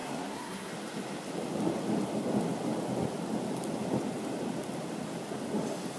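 Rain falling, with a low rolling rumble of thunder that swells and fades gently.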